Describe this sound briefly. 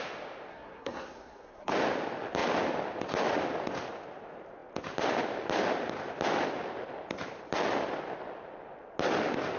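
Consumer fireworks battery (Black Ice cake) firing after its main fuse has burnt down.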